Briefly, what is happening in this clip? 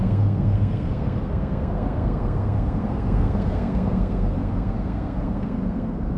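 Wind buffeting the microphone of a bicycle-mounted action camera as the bike rides along, with the tyres rolling over a snowy and bare concrete path and road traffic going by.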